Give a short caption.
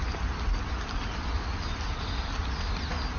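Steady rain: an even hiss of falling water with scattered small drop ticks, and faint high chirps that come and go through most of it.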